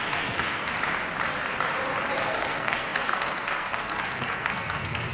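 Spectators applauding, a steady dense clapping that eases off slightly toward the end.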